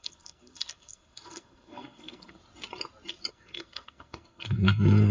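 A man chewing a bite of pizza with a crispy crust: many small crunching, wet clicks. Near the end comes a brief, loud hummed "mmm" of enjoyment.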